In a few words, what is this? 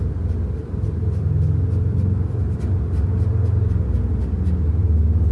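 rumble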